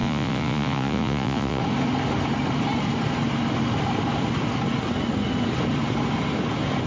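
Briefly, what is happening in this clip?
Engine of a moving vehicle running steadily, with road and wind noise.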